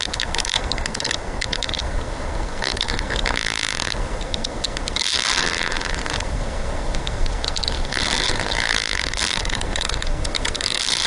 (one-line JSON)
{"title": "Vilnius, Lithuania, communal gardens - Creaking Tree", "date": "2021-10-06 15:58:00", "description": "A beautiful sunny autumn day, close to Vilnius. Little forest close to the field. I went mushroom picking, but found only this creaking tree.\nI have used a Zoom H5 recorder with stereo microphone and one piezo microphone.", "latitude": "54.83", "longitude": "25.32", "altitude": "151", "timezone": "Europe/Vilnius"}